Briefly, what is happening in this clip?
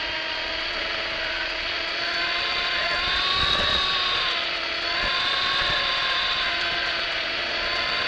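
Electric MJX F45 single-rotor RC helicopter running: a steady motor and gear whine with rotor noise, its pitch wavering up and down as the throttle changes.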